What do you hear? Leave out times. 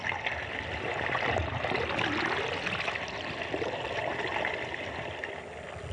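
Underwater hydrophone recording of dolphins.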